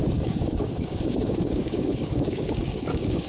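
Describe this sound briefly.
Sucuk frying in a non-stick pan, sizzling steadily in its own fat.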